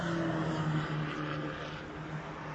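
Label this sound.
car engine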